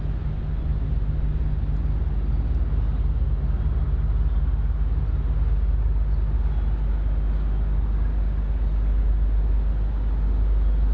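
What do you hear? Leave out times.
Steady low engine rumble with a hum, mixed with traffic noise.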